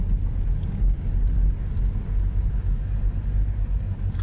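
Car driving along an unpaved dirt road: a loud, steady low rumble of tyres and engine.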